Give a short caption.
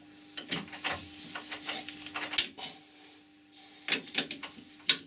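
Irregular metal clicks, clinks and ratcheting knocks as a workpiece is seated in a Colchester lathe's chuck and the chuck is tightened by hand with a tommy bar and key, over a faint steady hum.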